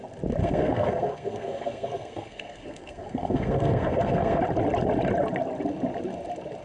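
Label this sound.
scuba bubbles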